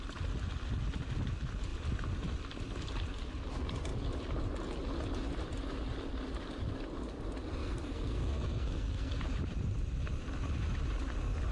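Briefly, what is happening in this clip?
Mountain bike being ridden.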